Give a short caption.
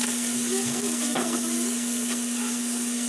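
Skinless longganisa sausages sizzling as they fry in oil in a nonstick pan, with a fork now and then tapping and scraping the pan as they are turned. A steady low hum runs underneath.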